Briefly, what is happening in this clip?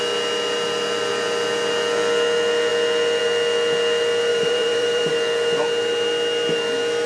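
Shark handheld vacuum cleaner running inside a switched-on microwave oven: a steady, high-pitched motor whine over the oven's hum.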